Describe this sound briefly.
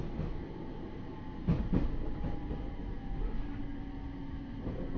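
Onboard running sound of a JR East 701 series electric train with Mitsubishi IGBT-VVVF control and MT65 AC traction motors, slowing down: faint motor tones drift slowly downward in pitch over the steady wheel and track noise.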